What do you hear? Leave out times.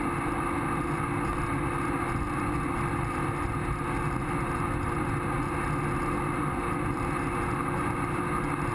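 BMW E36 M3's straight-six engine and wind noise heard from inside the cabin at about 260 km/h, the engine note steady at high revs.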